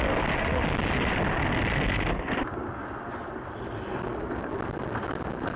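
Dashcam audio from inside a moving car: loud, distorted road and wind rumble that cuts off abruptly about two and a half seconds in, giving way to quieter road noise with a faint steady high whine.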